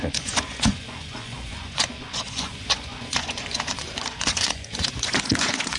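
A knife slitting packing tape on a cardboard box, with scratchy rasps and sharp knocks of the box and tape being handled; the loudest knocks come about half a second in and near the end.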